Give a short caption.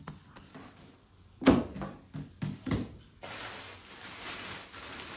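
Bread dough slapped down onto an oiled wooden board.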